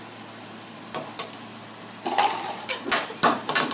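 Marbles clicking and clattering against each other and a wooden rail. Two single clicks come first, then a quick run of sharp knocks over the last second and a half.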